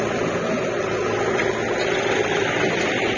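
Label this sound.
tractor engine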